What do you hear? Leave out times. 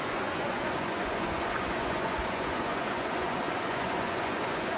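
Mountain stream cascading over rock ledges into a pool: a steady rush of running water.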